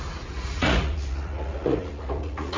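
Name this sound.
knock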